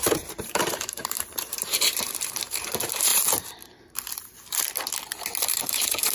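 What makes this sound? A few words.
shrink wrap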